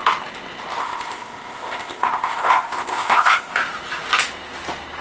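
Packing paper rustling and crinkling in a few short bursts as it is pulled out of a new shoe.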